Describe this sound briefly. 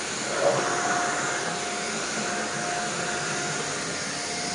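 Corded handheld vacuum cleaner, with an extension stick and floor nozzle, running steadily with a constant whine as it is pushed across a marble floor. There are a couple of brief light knocks.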